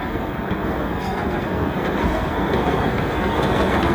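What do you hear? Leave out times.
New York City subway train running on elevated track.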